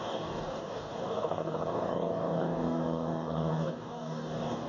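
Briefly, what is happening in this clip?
1964 Peterbilt 351's diesel engine running, heard from inside the cab on the road.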